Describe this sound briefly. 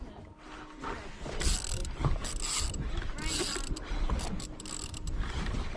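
Spinning reel being cranked against a hooked fish.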